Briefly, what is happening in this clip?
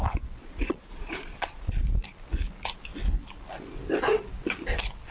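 Close-miked chewing of a mouthful of raw black sesame seeds: dense, irregular crunching with many small clicks.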